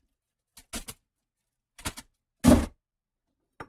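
A handful of short, separate knocks of a kitchen knife on a wooden cutting board as baby carrots are handled and sliced, with dead silence between them.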